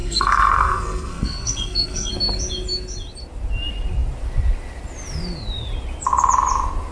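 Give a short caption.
Wild birds singing: quick, high, trilling songs.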